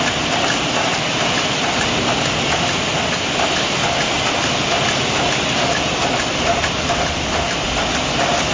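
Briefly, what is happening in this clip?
Automatic bottling line running: plastic water bottles rattling along a conveyor through a shrink-sleeve labeling machine, a steady mechanical noise with a high hiss.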